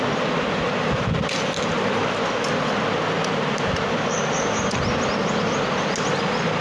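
Steady background noise, with a few light taps as a ruler and a thin wooden strip are handled, and the faint scratch of a pen marking the strip about two thirds of the way through.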